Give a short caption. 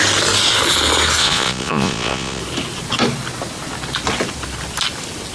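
A person chewing and biting a Nepali rice-and-dal meal with spicy soybean choila: wet mouth sounds broken by many short crunches and clicks, a few of them sharper and louder.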